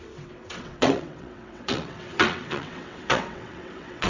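A metal baking tray knocking and clattering as it is slid into a countertop microwave-convection oven, then the oven door clunking shut: about six short knocks over three seconds.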